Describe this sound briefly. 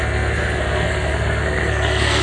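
Skid-steer loader's diesel engine running steadily at working speed as the machine manoeuvres with its forks.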